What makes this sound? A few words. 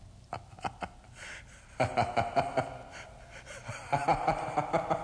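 human voice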